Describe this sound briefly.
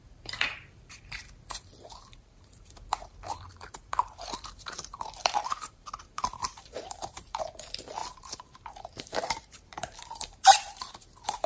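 Blue glitter slime squelching and crackling with many small irregular pops and clicks as it is squeezed out of a plastic bottle into clear slime and worked by hand.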